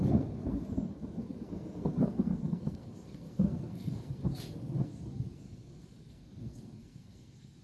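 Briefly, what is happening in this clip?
Thunder rolling: a low rumble already going.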